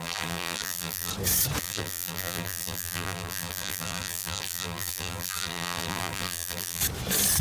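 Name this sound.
spray can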